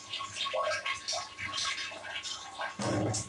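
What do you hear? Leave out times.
Hands swishing and rubbing dried prawns in water in a small steel bowl to rinse out sand.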